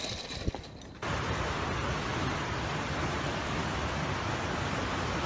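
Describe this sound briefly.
Motorised skateboard on mecanum wheels rolling over stone paving.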